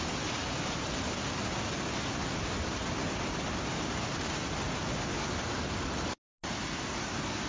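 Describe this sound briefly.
Steady, loud rush of a flooded, fast-running river's churning muddy water.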